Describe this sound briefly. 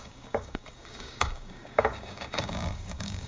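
X-Acto knife blade scraping and clicking against a plastic eyeshadow palette tray as it cuts through the paper backing.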